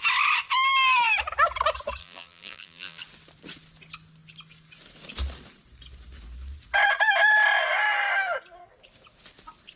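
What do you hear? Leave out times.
Roosters crowing.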